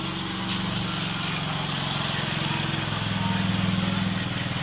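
A motor engine running with a steady low hum, swelling a little about three to four seconds in.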